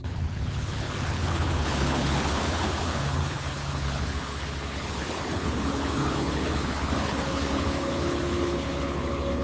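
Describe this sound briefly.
An engine running steadily, mixed with people's voices; the sound changes abruptly several times.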